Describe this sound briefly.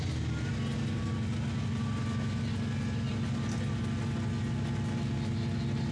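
Cummins NT855-5R diesel engine of a KRD MCW 302 diesel railcar pulling the moving train, heard from inside the passenger cabin as a loud, steady hum with several steady tones.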